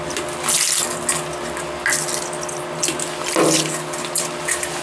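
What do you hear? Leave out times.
Handling sounds of long rubber gloves being pulled on and a plastic bleach jug being picked up.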